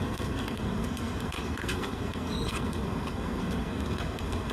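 Light clicks and taps of a cardboard truck cab being handled and fitted onto a small model chassis, the loudest a quick pair about one and a half seconds in and another near the end, over a steady low hum.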